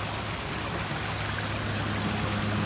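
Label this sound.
water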